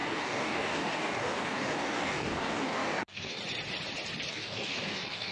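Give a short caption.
Heavy hail falling and striking the ground and surrounding surfaces: a dense, steady clatter.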